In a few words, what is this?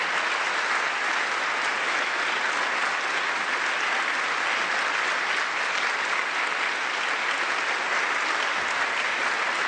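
applause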